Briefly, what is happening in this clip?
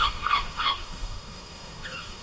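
Gulls calling.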